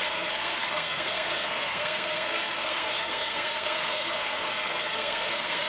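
Van Norman 777 boring bar running steadily as its cutter spins and bores out an engine cylinder, a continuous machine drone with a faint steady whine in it.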